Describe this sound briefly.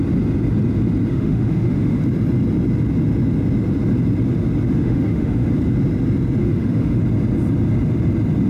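Steady cabin drone of a Boeing 737-800 in flight, heard inside the cabin from a window seat behind the wing: a deep, even rumble of airflow and CFM56-7B engine noise with a faint steady whine above it, during the descent toward landing.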